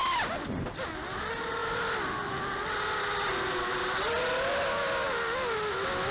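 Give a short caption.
Brushless motors and HQ 5040 tri-blade props of a 5-inch FPV racing quadcopter (Xnova 2204 2300kv motors on 4S) whining with the throttle, heard from the onboard camera.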